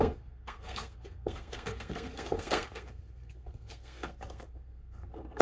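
Plastic food-storage container being handled and closed: a string of irregular clicks and light knocks with a few short rustling swishes.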